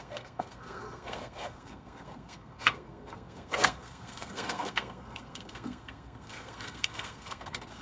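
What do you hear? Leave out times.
Scattered clicks and knocks of hand tools working on metal bolts under a vehicle.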